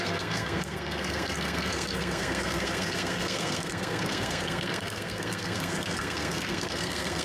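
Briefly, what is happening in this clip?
Battered prawns deep-frying in hot peanut oil: a steady sizzle and bubbling with small crackles.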